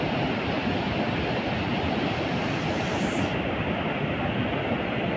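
Fast, glacier-fed mountain river rushing over boulders: a steady, unbroken wash of white-water noise.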